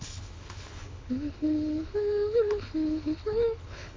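A woman softly humming a short tune of a few held notes, starting about a second in.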